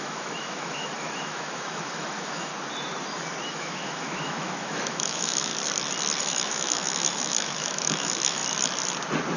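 Steady rush of creek water and wind on the microphone, with a few faint high chirps. About halfway through, a rough, high-pitched rasp comes in, lasts about four seconds and stops, followed by a brief soft knock.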